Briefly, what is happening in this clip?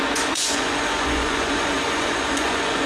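TIG welder tacking a steel patch into a motorcycle petrol tank: a steady hiss and low hum from the welding set.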